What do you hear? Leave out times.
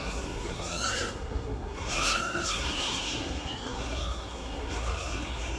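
FPV quadcopter's motors whining in flight, pitch swooping up and down with each throttle change, over and over. A steady low rumble runs underneath.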